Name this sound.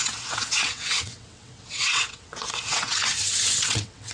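foil packet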